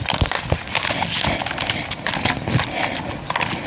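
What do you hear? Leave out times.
Carbon fibre travel tripod being set up in a hurry: irregular clicks and clacks as the legs are swung down and the metal flip-lock leg clips are snapped open and shut.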